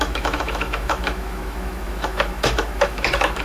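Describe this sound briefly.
Computer keyboard keys being pressed in irregular short runs of clicks with brief gaps.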